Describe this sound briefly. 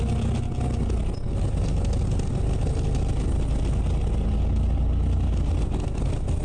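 A LiAZ 5292.60 city bus's diesel engine and drivetrain, heard from inside the passenger cabin: a loud, continuous low drone.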